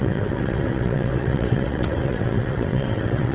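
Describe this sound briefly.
Steady engine and tyre noise of a vehicle driving along a highway, heard from inside its cab: a constant low rumble.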